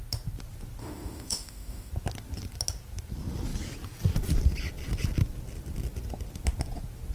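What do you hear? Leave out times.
Close-miked handling of small steel watchmaking tools on a watch movement as end stones are set under their KIF shock springs. It is faint, with several light clicks.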